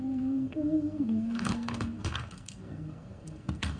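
A young girl humming a few held notes, stepping down in pitch and stopping about two seconds in. A few light taps and clicks follow as markers and stencils are handled on the table.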